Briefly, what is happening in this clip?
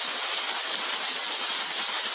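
Steady heavy rain, an even hiss that holds at one level without any audible thunder.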